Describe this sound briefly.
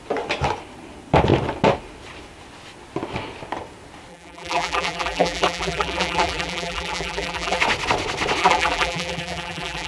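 Rubbing strokes over a leather shoe during polishing.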